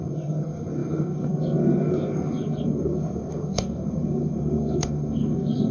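A steady low motor hum holding several even pitches, with faint short bird chirps over it. Two sharp clicks come about three and a half and five seconds in, as fingers handle the camera.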